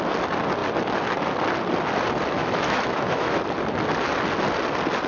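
Strong wind buffeting the microphone: a steady, rushing noise that covers everything else.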